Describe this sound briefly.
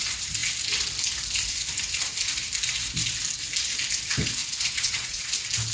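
Light rain falling with a faint, steady hiss, scattered with irregular drips and taps.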